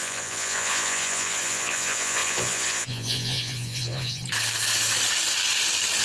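Floured red snapper and catfish fillets sizzling and bubbling in a pan of hot frying oil. About halfway through the sizzle drops away briefly under a low steady hum, then comes back louder.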